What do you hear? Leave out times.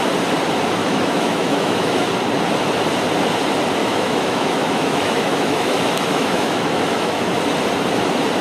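Steady rushing of flowing water below a dam: an even, unchanging hiss.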